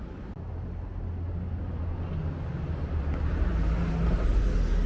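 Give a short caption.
City street traffic.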